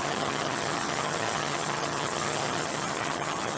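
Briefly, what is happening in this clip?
Heavy rain falling steadily: a dense, even hiss.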